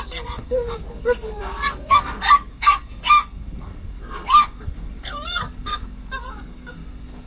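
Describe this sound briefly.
Basset hound puppies barking and yapping in play.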